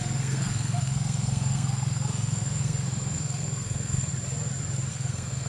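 A steady low hum, like a motor running, with a thin steady high-pitched whine above it.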